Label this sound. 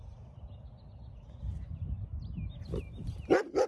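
dog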